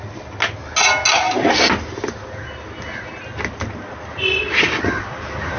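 A plastic-housed washing machine control board being handled and slid on the workbench. There are squeaky scrapes and knocks about a second in and again near the middle, over a low steady hum.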